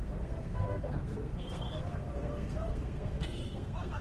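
Chatter of a crowd of young men talking over one another outdoors, over a steady low rumble.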